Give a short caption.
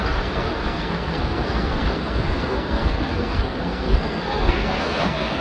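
Seaside ambience: wind on the microphone and a steady wash of sea noise, with faint, distant voices of people on the beach and in the water.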